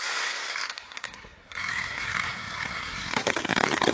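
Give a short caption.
Fireworks bursting overhead: a long run of sharp pops and crackles, with hissing, crackling stretches between them.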